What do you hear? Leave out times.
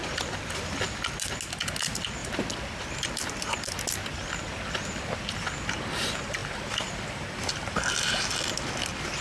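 Grilled shrimp shell being cracked and peeled by hand.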